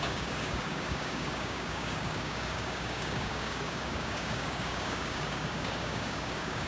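Shallow river water rushing steadily over rocks, an even, unbroken sound of flowing water.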